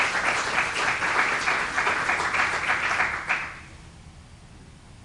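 Audience applauding, a dense patter of many hands clapping that stops about three seconds in, leaving quiet room tone.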